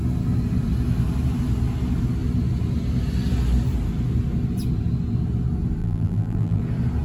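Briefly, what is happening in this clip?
Steady low rumble and hum inside an ADL Enviro400EV battery-electric double-decker bus standing in traffic, with cars passing outside now and then.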